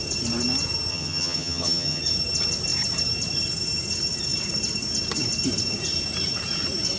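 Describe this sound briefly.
Outdoor insect chorus: a steady high-pitched drone with rapid trains of short, high chirps repeating throughout.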